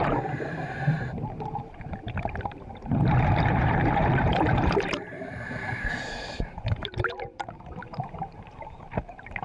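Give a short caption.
Scuba diver breathing through an open-circuit regulator, heard underwater.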